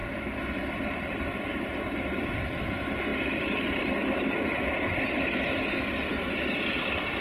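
Distant drone of an approaching 060-DA (LDE2100) Sulzer diesel-electric locomotive hauling a freight train, growing slowly louder.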